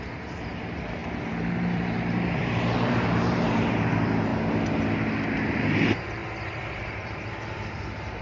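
A motor vehicle's engine passing close by, its hum swelling over a few seconds and then cutting off abruptly about six seconds in, over steady outdoor background noise.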